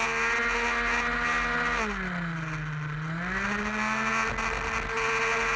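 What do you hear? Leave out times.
Tuned 50cc two-stroke racing scooter engine (Metrakit) held at high revs, heard from a camera on the scooter's tail.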